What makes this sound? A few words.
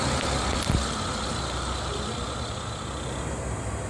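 traffic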